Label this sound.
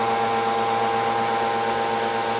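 vacuum cleaner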